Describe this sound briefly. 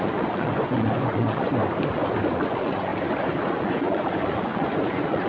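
A steady rushing noise, like running water, unbroken and even in level.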